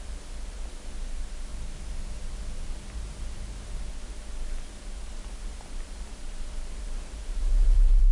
fröndenberg, niederheide, garage of family harms
third recording of the sound and light installation of finnbogi petursson in the garage of the family harms - here interrupted by spontaneous laughter of the families son.
9 April 2010, ~17:00